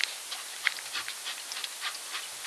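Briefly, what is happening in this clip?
Water splashing and small gravel stones clicking in a plastic gold pan as fingers rake through the wet sand, in short, irregular ticks and splashes.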